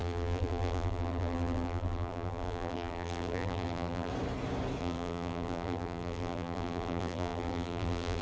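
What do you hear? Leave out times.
Transit bus running, heard from inside the cabin: steady engine drone and road rumble with a few rattles and clicks from the fittings.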